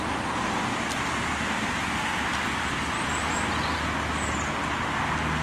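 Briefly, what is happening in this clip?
Class 09 diesel shunter's English Electric six-cylinder diesel engine working as the locomotive moves along the track.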